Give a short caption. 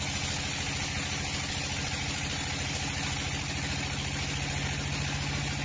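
Sawmill's engine running steadily at a constant speed, with an even hum and no change in pitch.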